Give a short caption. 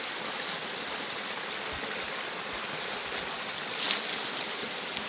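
A small stream running over stones.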